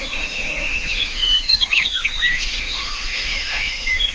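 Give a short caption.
Birdsong ambience: many small birds chirping in quick, high calls and short trills, over a faint steady low hum.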